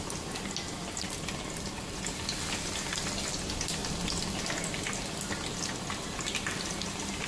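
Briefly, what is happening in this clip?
Battered bajji deep-frying in hot oil in a kadai: a steady sizzle with scattered sharp crackles and pops.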